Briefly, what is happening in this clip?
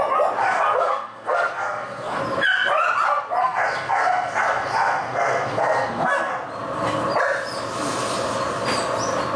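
Many kennelled shelter dogs barking at once, a dense, overlapping din that eases off briefly a few times.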